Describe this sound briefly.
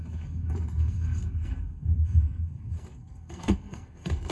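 Objects being handled and moved about: scattered clicks, knocks and rustling.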